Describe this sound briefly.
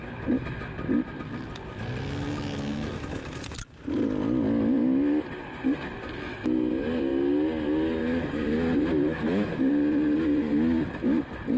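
GasGas dirt bike engine revving up and down as the rider works the throttle on and off.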